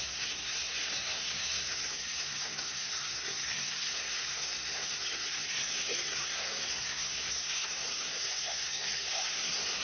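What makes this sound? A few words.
fountain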